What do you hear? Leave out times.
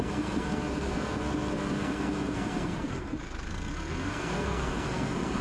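Cat D3 bulldozer's diesel engine running steadily under load while the dozer pushes brush.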